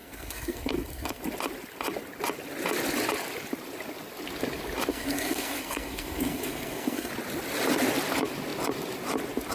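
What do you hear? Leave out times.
Knife chopping garlic cloves on the bottom of an upturned wooden bowl.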